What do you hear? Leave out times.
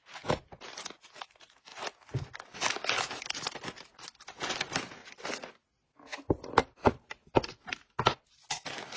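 Plastic treat packaging crinkling and tearing, clicks of plastic storage-box lids and latches, and small dry hamster treats pouring and rattling into a clear plastic box, in several longer stretches of rustle between many short clicks.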